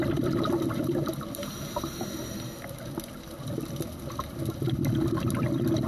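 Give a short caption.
Scuba breathing through a regulator underwater: a short hissing inhale.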